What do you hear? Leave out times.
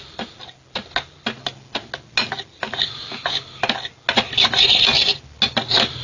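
A spoon scraping and rubbing in a small bowl in short, irregular strokes, as turmeric powder and milk are spooned together.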